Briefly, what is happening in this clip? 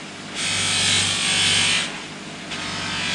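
Bench buffer running with a steady motor hum while a metal part is pressed against its spinning buffing wheel, giving a loud hissing rush.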